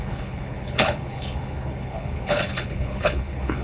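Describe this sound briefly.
Metal ice cream scoop scraping and knocking in a stainless-steel tub of chocolate ice cream: a few faint, separate clicks and scrapes. A steady low hum lies under them.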